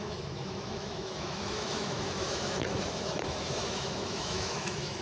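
Wild honey bees buzzing steadily in a dense cluster on their comb, a low continuous hum. Two sharp clicks about half a second apart, around two and a half seconds in.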